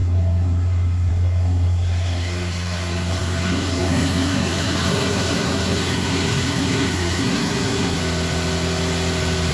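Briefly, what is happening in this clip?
Hyundai Elantra's 1.6-litre turbocharged four-cylinder GDI engine running steadily at held raised revs, about 2,500–3,000 rpm, while Seafoam cleaner is fed into the throttle body to clean the intake valves. It is heard first from the cabin.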